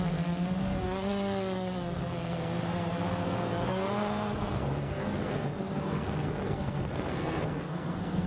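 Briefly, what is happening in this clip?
A drone's electric motors and three-blade propellers whine loudly right at the camera's microphone, mounted on the aircraft.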